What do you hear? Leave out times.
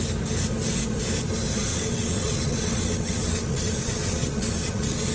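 Gravity-feed airbrush spraying paint: a steady hiss of air and paint over a steady low hum.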